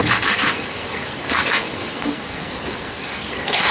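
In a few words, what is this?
bird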